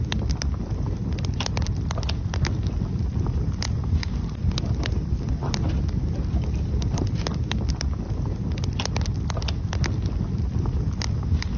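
Wood fire burning, with frequent irregular crackles and sharp pops from the burning logs over a steady low rumble.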